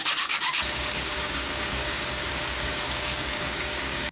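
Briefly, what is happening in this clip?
Abrasive paper on a wooden block sanding the face of a metal disc as it spins in a lathe.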